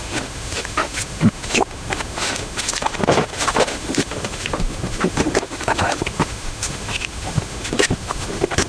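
Irregular small clicks and scrapes of a fine screwdriver or pick and fingers working on the plastic odometer gear mechanism of a BMW E28 instrument cluster, prying at a gear sleeve that is stuck on its shaft.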